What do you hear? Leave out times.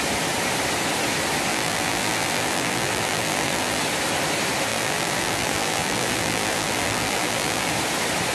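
Steady rushing of water pouring over a small weir into a fast river current.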